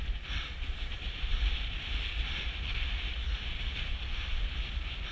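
Wind buffeting a moving skater's camera microphone, with a steady rolling hiss from inline-skate wheels on rough asphalt that swells briefly about once a second.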